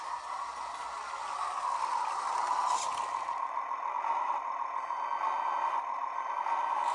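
Electric drive motor and gearbox of a 1/16-scale radio-controlled toy tractor whirring steadily as it drives over a concrete floor. The whirr gets louder about one and a half seconds in as the tractor comes close.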